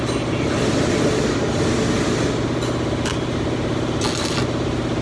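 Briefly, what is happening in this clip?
Steady mechanical hum of machinery running.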